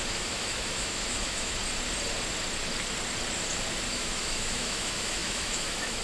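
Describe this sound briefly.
Insects trilling steadily at a high pitch, over a low outdoor rumble.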